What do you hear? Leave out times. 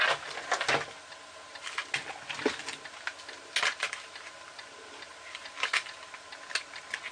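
Hard plastic toy-truck parts being handled and knocked together.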